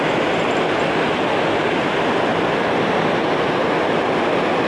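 Steady rush of water pouring over a dam spillway, an even noise with no change in level.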